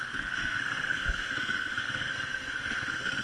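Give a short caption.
Enduro motorcycle engine running steadily at trail speed, heard up close from the rider's helmet.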